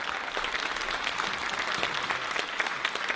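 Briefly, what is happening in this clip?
Audience applauding a stage performance.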